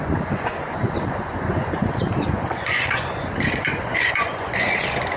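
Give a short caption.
BMX bike's rear freewheel hub ratcheting as the bike rolls, a run of fine clicks.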